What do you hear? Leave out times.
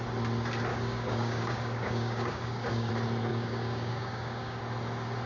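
Engine of a rail-mounted tie removal machine running steadily under load, with scattered knocks and clanks as it works old wooden railroad ties out from under the rails.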